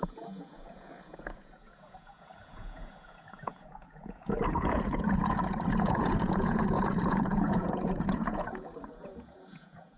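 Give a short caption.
Scuba diver's open-circuit regulator breathing underwater.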